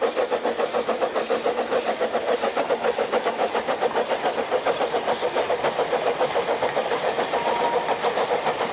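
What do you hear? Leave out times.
Narrow-gauge steam locomotive working a mixed train, its exhaust beating fast and evenly and growing louder as it approaches.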